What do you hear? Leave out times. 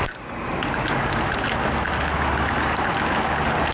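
Battery terminal cleaning brush scrubbing the inside of a dull, oxidised battery cable clamp: a steady scratchy scraping with small clicks.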